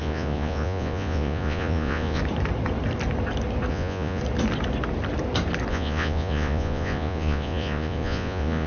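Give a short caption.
A cat crunching dry kibble: a faint, irregular run of small crisp crunches and clicks as it chews.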